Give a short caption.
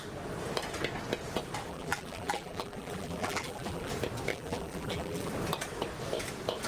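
Metal spatula scraping and clanking against a large steel wok as noodles are stir-fried, with steady frying sizzle underneath.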